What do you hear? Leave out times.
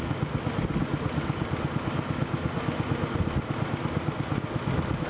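Long-tail boat engine running steadily with a fast, even pulsing beat.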